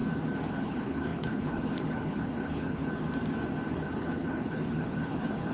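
Steady low machine hum with a faint, thin high tone held through it, and a few faint ticks about one and a half, two and three and a half seconds in.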